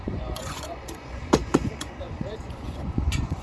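Steel trowel scraping and spreading a mortar bed along the top of a concrete-block wall, with a few sharp clinks about halfway through and again near the end.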